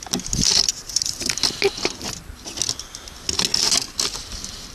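Plastic pole-rig winders being handled in a rig tray: irregular light clicks and taps with short scraping rustles as they are slid in and out of their slots, the sharpest click about two-thirds of a second in and another cluster near four seconds.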